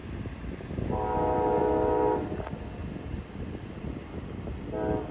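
Diesel locomotive horn sounding a long blast of about a second and a half, then a short blast near the end, several notes at once, over a low rumble.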